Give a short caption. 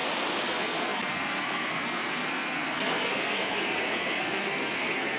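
Water running in a roadside ditch, with a few sharp clicks of handling noise.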